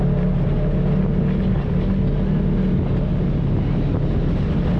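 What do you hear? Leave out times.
Side-by-side UTV engine running under way, its pitch rising and falling several times as the throttle changes, over a steady haze of road and wind noise.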